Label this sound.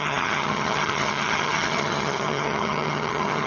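blowtorch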